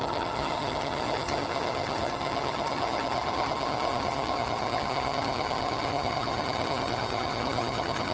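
Singer Simple 3232 sewing machine stitching a one-step buttonhole at steady speed: motor hum under a fast, even needle clatter, starting abruptly as the foot control is pressed.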